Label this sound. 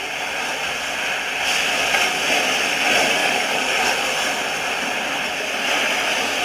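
river rapids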